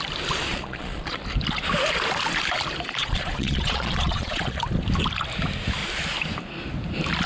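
Shallow river water splashing and sloshing around a landing net as a trout is released from it, with a low wind rumble on the microphone.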